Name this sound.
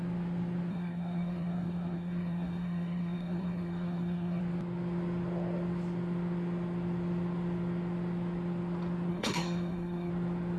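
pots and pans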